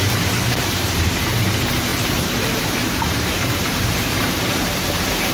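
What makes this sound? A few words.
frying oil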